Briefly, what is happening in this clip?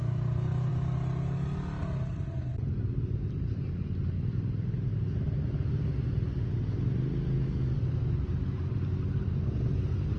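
Side-by-side UTV engines running and revving as the machines push through deep mud, the engine note rising and falling with the throttle.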